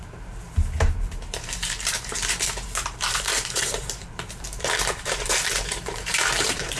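Plastic trading-card pack wrapper crinkling in irregular bursts as the pack is handled and opened, with a soft bump about half a second in.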